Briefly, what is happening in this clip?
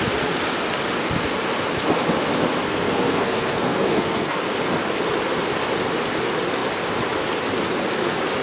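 Steady rain falling during a thunderstorm.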